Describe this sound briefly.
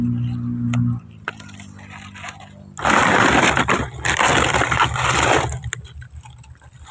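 Dry leaf litter crunching and rustling underfoot and under hands.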